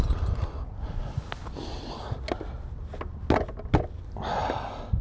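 Hands working the seat and seat post of an E100 Eagle electric scooter, giving scattered clicks and knocks, two of them sharp and loud about three and a half and four seconds in.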